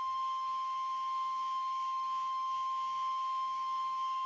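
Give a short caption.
NOAA Weather Radio 1050 Hz warning alarm tone.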